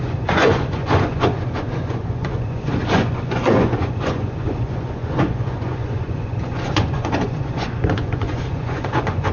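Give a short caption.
Carpet being handled and pressed into place on a wooden stair: irregular knocks and scrapes with the rustle of the stiff carpet backing.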